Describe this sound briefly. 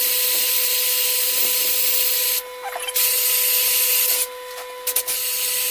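Small handheld electric drill with a long wood auger bit boring into a thick timber block, running with a steady whine and chip hiss.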